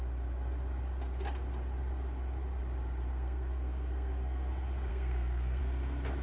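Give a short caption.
Heavy diesel engine idling with a steady low drone, with a few faint single clicks over it.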